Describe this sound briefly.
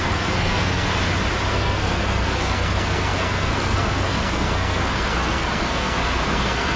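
Light rain dripping on concrete close by, over the steady hiss of busy traffic on wet roads far below.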